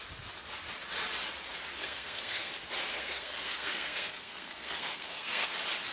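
Loud crinkling rustle of a thin spinnaker-cloth poncho being shaken out and pulled on over the head, rising and falling in surges as the fabric is flapped and tugged.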